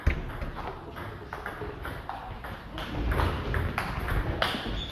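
Table tennis rally in doubles: the ball is struck back and forth with the bats and bounces on the table, a quick run of sharp clicks.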